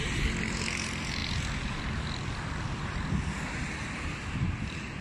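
Wind buffeting a handheld phone's microphone: a steady low rushing noise that cuts off abruptly just before the end.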